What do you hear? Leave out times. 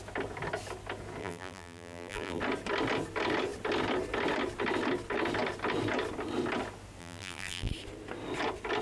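Lathe machining the commutator of a power-tool armature.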